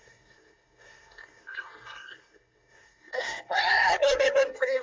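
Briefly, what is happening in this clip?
Hearty, high-pitched laughter in rapid ha-ha pulses.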